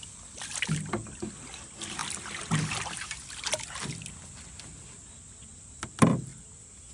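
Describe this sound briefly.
A quahog rake being worked over the side of a small aluminium boat, dredging muck and weed from the pond bottom: water splashing and dripping, with a few dull knocks against the boat.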